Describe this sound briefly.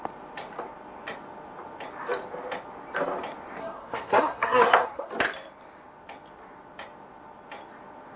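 A plastic baby rattle toy clattering and knocking against a wooden highchair tray in irregular bursts.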